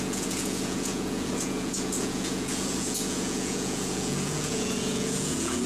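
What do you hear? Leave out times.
Bus engine and cooling fan running steadily at idle, heard from inside the bus as a low, even hum.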